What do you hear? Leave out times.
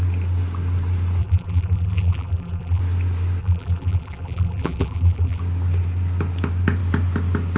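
Duck curry bubbling in a pot while a wooden spatula stirs it.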